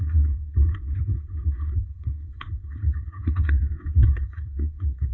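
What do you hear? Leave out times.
Rubber stamps clicking and clattering against each other and the sides of a metal tin as a hand rummages through them, with many short knocks and low bumps.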